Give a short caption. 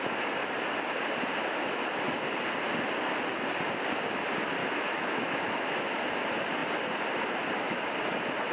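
Floodwater of a swollen river rushing and churning under a stone arch bridge: a steady, loud rush of fast water.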